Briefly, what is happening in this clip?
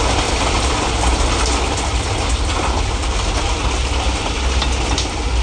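Light rain falling steadily: an even patter with scattered single drop ticks, over a steady low rumble.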